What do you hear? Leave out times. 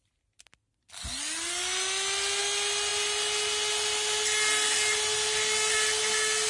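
Small handheld rotary tool with a pink abrasive point, grinding small holes into a plastic battery cell holder.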